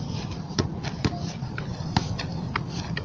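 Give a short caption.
A football being juggled.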